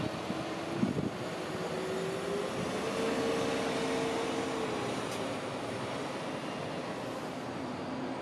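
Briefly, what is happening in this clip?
Diesel city buses running.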